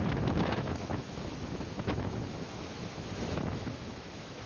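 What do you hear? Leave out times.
Hurricane-force wind blowing in gusts with heavy wind-driven rain, buffeting the microphone.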